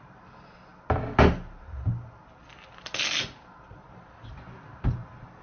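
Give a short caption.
A laptop being handled and slid into a felt laptop sleeve.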